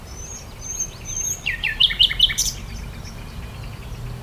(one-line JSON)
{"title": "Den Haag, Markenseplein, Den Haag, Nederland - Bird and joggers in the dunes", "date": "2021-05-12 07:47:00", "description": "Bird and joggers in the dunes.\nRecorded with Zoom H2 with additional Sound Professionals SP-TFB-2 binaural microphones.", "latitude": "52.09", "longitude": "4.25", "altitude": "13", "timezone": "Europe/Amsterdam"}